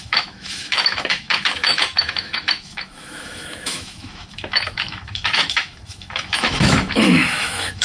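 Metal clinking, rattling and knocking as the cast-iron feed distribution unit of a Kearney & Trecker 2HL milling machine, with its gears and splined shaft, is shifted by hand against the mill's knee while being lined up. A heavier clunk comes about six and a half seconds in, followed by a brief falling tone.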